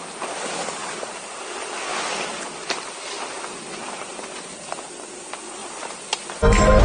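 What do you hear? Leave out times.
Camouflage fabric ground blind rustling and flapping as it is set up.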